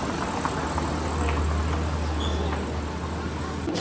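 A motor vehicle's engine running with a low, steady rumble close by over general street noise, loudest in the middle and easing off toward the end.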